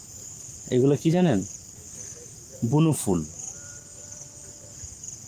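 A steady, high-pitched chorus of insects, crickets or cicadas, in hillside vegetation.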